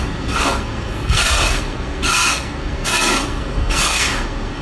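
Toshiba copier powering up: a repeated rasping swish from its mechanism about once a second, with one low thump about a second in.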